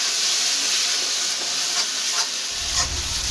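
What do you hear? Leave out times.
Onions and ginger paste sizzling in oil in a steel kadai, with a steel spatula stirring and scraping against the pan in scattered clicks.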